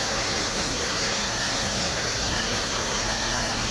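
Steady rush of water in a body water-slide tube, heard from a camera carried down the slide by the rider.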